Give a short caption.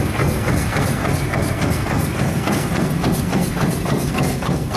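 2006 Burr Oak FP3 100-ton fin press line running.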